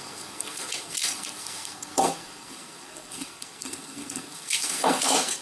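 A thin plastic strip cut from a plastic bottle crackling and clicking as fingers fold and crease it. There is a sharp click about two seconds in and a cluster of crinkles near the end.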